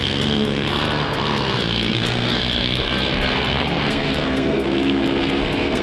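Dirt bike engine running under throttle while riding, its pitch rising and falling as the throttle opens and closes, with wind rushing over the bike-mounted camera's microphone.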